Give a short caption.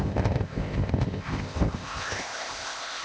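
Strong wind buffeting the microphone, with road traffic passing close by on the adjacent lanes.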